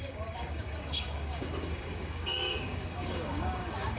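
Street background with a steady low rumble and a short, high vehicle horn toot about two and a half seconds in, with faint voices nearby.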